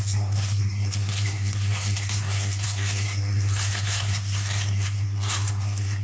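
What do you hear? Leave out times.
Crepe paper rustling and crinkling in the hands as it is handled and wrapped, in scattered short bursts over a steady low electrical hum.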